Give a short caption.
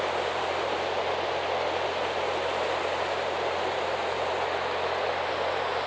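River water rushing over a small stone weir beneath a footbridge: a steady, unbroken rush of falling and flowing water.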